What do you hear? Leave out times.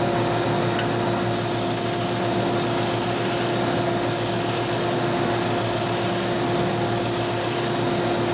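A Delta belt and disc sander and its dust collector running with a steady hum and a whine.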